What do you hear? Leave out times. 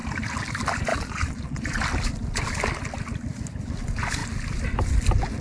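Water splashing and sloshing in irregular bursts over a steady wind rumble on the microphone.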